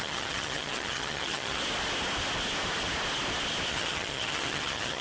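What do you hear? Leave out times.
Wind rushing over the microphone of a camera on a motorcycle at motorway speed: a loud, steady hiss with no engine note standing out.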